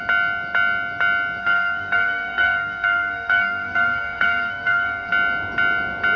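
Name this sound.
railroad crossing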